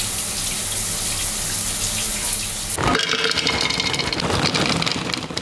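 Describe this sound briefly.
Shower running.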